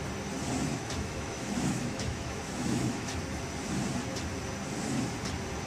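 QZ1300 roll-to-sheet paper cutting machine running: a steady mechanical drone with a short, sharp stroke about once a second as the cross-cutter chops the paper web into sheets.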